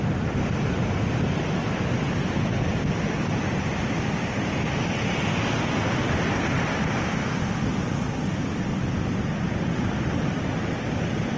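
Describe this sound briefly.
Ocean surf breaking on a sandy beach.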